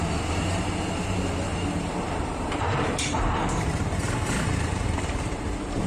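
Old truck's engine running at low revs as it drives up the ramp into a ferry's vehicle deck, fading slowly as the truck moves inside. A brief burst of louder noise comes about halfway through.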